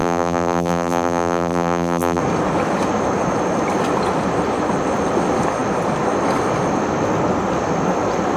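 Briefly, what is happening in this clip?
Steady rush of a shallow river running over rocks, with a constant high-pitched insect drone over it.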